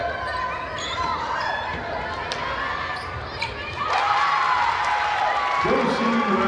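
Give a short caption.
Basketball being dribbled on a gym's hardwood floor during a game, amid the shouts and voices of players and spectators.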